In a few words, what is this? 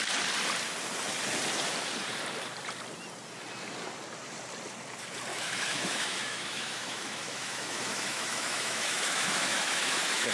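waves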